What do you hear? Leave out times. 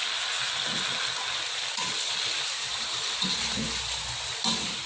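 Stir-fry of pork, shrimp, squid and holy basil sizzling steadily in a hot wok.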